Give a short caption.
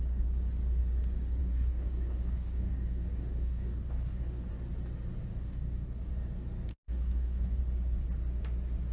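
A steady low machine rumble with a faint hum, cut off by three brief dropouts.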